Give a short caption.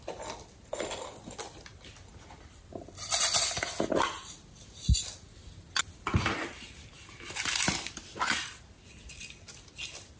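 Hard plastic cases handled in the hands.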